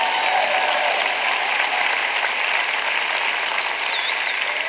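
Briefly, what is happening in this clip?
Large arena audience applauding.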